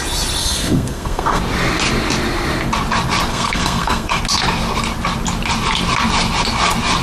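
A paintbrush stirring watered-down PVA glue in a plastic tub, its bristles scraping and knocking against the tub's sides in quick, irregular strokes.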